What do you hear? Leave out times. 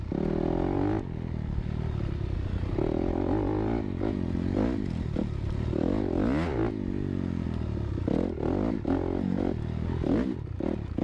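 Dirt bike engine revving up and down over and over as the bike is ridden, with a few sharp knocks.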